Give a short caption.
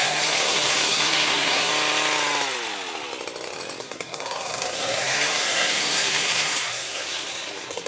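Gas-powered brush cutter cutting down tall sun hemp stalks. Its engine revs up to full throttle, holds.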